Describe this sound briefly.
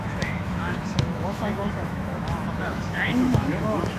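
Scattered shouts and calls of players during an outdoor small-sided soccer game, over a steady low hum.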